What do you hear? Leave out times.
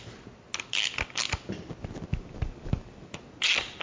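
Ratchet wrench clicking in several short bursts as it backs out the bolts on a milling machine's power-feed gearbox.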